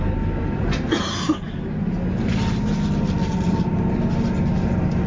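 Passenger train running at speed, heard from inside the carriage: a steady rumble of wheels and running gear, with a thin steady whine that fades out about a second in.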